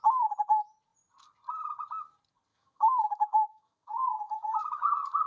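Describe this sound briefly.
Zebra doves (perkutut) singing their short cooing phrases over and over, several birds taking turns. Each phrase ends in a falling note.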